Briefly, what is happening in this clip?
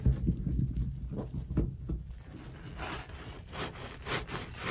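Wet squelching and crackling as a lathered sponge is squeezed and kneaded in soapy water, coming in irregular bursts.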